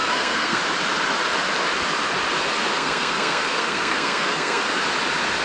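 Water rushing steadily through a concrete spillway, an even wash of noise with no breaks.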